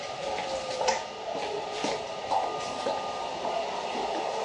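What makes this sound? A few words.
footsteps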